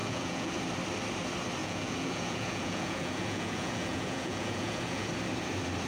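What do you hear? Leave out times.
Steady, even hissing noise with a faint low hum underneath, unchanging throughout, like running machinery or moving air and water.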